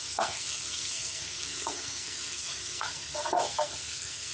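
Wooden spatula stirring and scraping tomato-onion masala in a non-stick pan: a handful of short knocks and scrapes over a faint sizzle, with cooked rice being tipped into the pan near the end.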